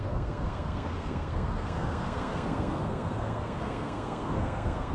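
Caribbean surf washing on the beach, with wind buffeting the microphone as a steady low rumble.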